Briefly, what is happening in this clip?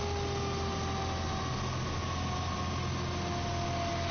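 Fire engine's engine and road noise heard from inside the cab while driving: a steady low drone, with a high whine slowly falling in pitch.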